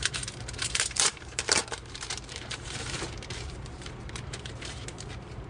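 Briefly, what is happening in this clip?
Clear plastic poster sleeves crinkling and paper posters rustling as they are handled: a run of sharp crackles, over a steady low hum.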